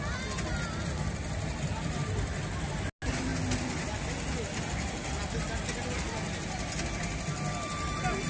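Hubbub of a fairground crowd: many distant, overlapping voices over a steady low rumble. The sound cuts out completely for an instant about three seconds in.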